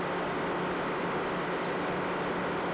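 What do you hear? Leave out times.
Old Meadows circular sawmill running steadily: the power unit and the spinning head saw blade make a loud, even drone with no change in pitch.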